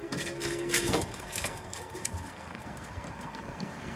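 Level crossing warning alarm sounding a steady tone that cuts off about a second in as the barriers lift after the train has passed, followed by a low rumble.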